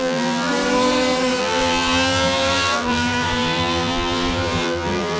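Several racing motorcycles' engines running at high revs, their pitch sliding and jumping as the bikes shift gear and circulate the track, with a sharp break in pitch about three seconds in.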